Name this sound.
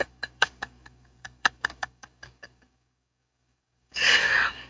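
laughter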